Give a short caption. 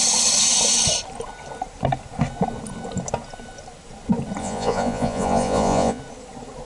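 Scuba diver breathing through a regulator underwater.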